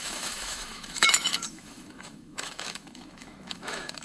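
Crinkling and rustling from a freshly dug-up plant being handled. A sharp burst of loud crackles comes about a second in, followed by a few softer crackles.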